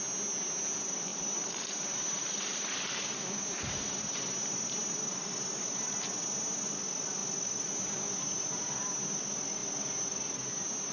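Swarm of wild honeybees buzzing steadily around a hive that is being cut open, over a steady high insect whine. There is a single thump about three and a half seconds in.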